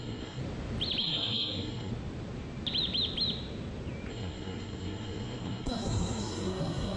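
A small songbird singing two short phrases of quick, high, falling notes about two seconds apart, over a steady low background rumble.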